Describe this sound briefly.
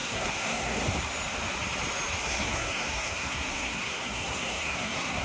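Embraer 175 regional jet's twin GE CF34 turbofan engines running at taxi power as the jet rolls away, a steady jet engine noise that slowly fades.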